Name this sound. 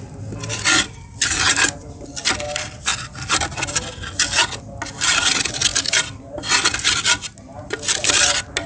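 scraper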